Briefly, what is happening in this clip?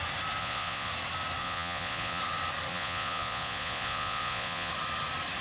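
Shantui DH17C2 bulldozers' diesel engines running steadily as they work the mud.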